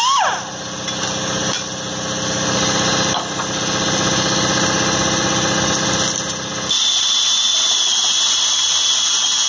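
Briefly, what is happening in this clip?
Handheld cutoff grinder cutting metal on the mower frame, its whine dropping in pitch under load.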